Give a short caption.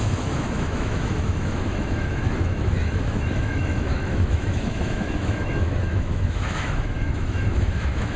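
Loaded double-stack intermodal well cars rolling past: a steady heavy rumble of steel wheels on rail.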